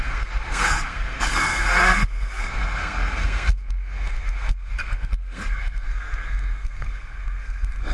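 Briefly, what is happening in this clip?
Kawasaki KX85 two-stroke engine revving hard, its pitch climbing, breaking off and climbing again over and over as the rider accelerates, shifts and backs off. A heavy wind rumble on the helmet microphone runs underneath.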